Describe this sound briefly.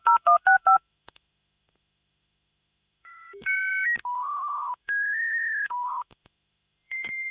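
Dial-up modem connecting over a phone line.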